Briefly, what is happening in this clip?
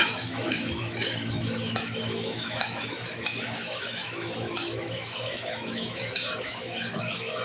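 Close-miked eating with the fingers: small clicks and taps of fingers and fish bones against a ceramic plate while picking at a cooked tilapia head, with chewing mouth sounds.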